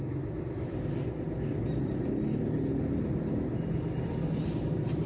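Toyota Belta's 1KR-FE three-cylinder petrol engine idling steadily, a low, even rumble.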